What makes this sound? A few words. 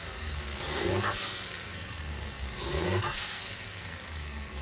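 car engine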